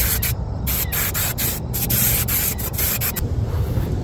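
3M Super 77 aerosol spray adhesive hissing from the can in rapid short bursts, about four or five a second, stopping a little after three seconds in.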